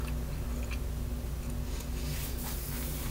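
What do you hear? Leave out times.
A person chewing a mouthful of cheeseburger macaroni, with faint small clicks, over a low steady hum.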